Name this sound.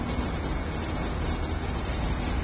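traffic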